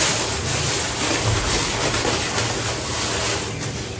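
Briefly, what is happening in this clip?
A plastic bag rustling and crinkling while cabbage leaves are pulled out of it and separated by hand. There are a few sharp crinkles or snaps along the way, over a faint steady hum.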